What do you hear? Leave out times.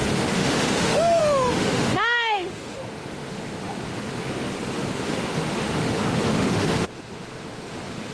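Whitewater rapids rushing in a steady, heavy roar of churning water.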